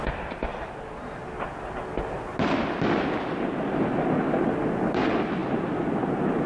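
Aerial fireworks bursting overhead: a string of sharp bangs, the loudest two close together a little before the middle and another about four and a half seconds in, each trailing off in an echoing rumble.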